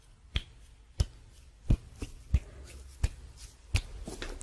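Close-miked ASMR hand sounds: a run of about seven crisp clicks, evenly spaced about two-thirds of a second apart, over a faint low hum.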